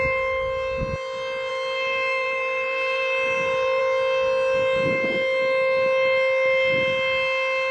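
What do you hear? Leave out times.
ACA Screamer S-2 outdoor warning siren winding up fast to a single steady tone and holding it as a short steady alert during a test.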